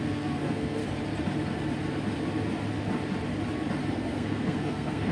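Combine harvester running steadily while harvesting dry standing corn, its engine and threshing machinery giving a constant, even noise with a low hum.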